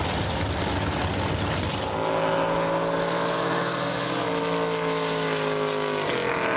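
Drag boat engines running at full throttle during a race pass. From about two and a half seconds in they give a steady, high-revving drone that drops slightly in pitch twice in the second half.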